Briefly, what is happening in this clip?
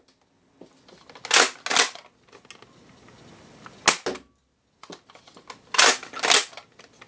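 Modified Nerf Alpha Trooper, a pump-action spring-powered dart blaster with an upgrade spring kit, being primed and fired again and again.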